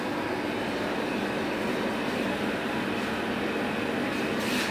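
Two-flavour slush machine running steadily, its spiral augers churning the frozen slush while the cooling compressor keeps it freezing: an even mechanical hum and rumble.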